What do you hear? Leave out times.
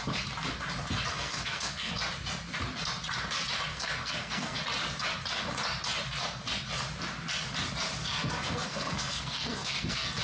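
A litter of Labrador Retriever puppies nursing from their standing mother, with rapid, continuous wet suckling and smacking clicks.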